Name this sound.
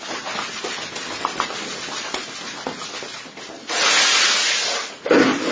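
squeegee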